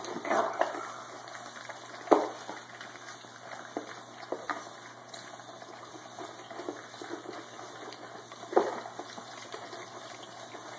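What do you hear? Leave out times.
A litter of six-week-old puppies eating together from one bowl: steady wet slurping and chewing, broken by about three sharp knocks against the bowl.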